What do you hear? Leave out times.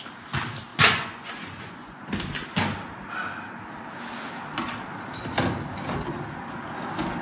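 Several sharp knocks and scrapes from someone moving about and handling metal switchgear in a small room.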